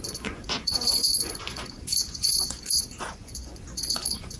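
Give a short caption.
Small bell on a wand cat toy jingling in short bursts, with light clicks and rattles as an exotic shorthair kitten bats and bites at the toy.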